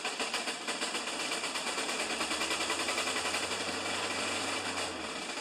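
Briggs & Stratton Quantum single-cylinder engine on a Craftsman push mower running with a fast, rattling clatter, then cutting out at the very end. It is the banging noise that sounds like a death rattle, which the mechanic thinks may be the blade banging on something.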